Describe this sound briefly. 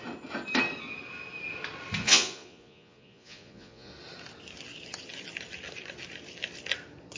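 A metal spoon or utensil clinking and scraping against a mixing bowl while cake batter is stirred, with irregular sharp knocks of kitchenware.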